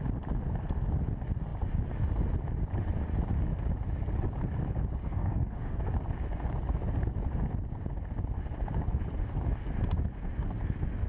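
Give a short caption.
Loud wind buffeting the camera microphone as a mountain bike speeds downhill, with the hum of its tyres on the road underneath. There are a few sharp clicks scattered through.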